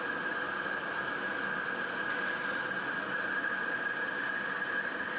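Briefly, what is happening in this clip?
Colchester Master 2500 centre lathe running while a boring bar cuts inside a spinning cast aluminium pulley.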